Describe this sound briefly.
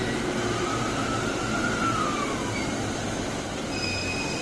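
E217-series electric commuter train pulling slowly into a station platform and braking, with a steady low rumble.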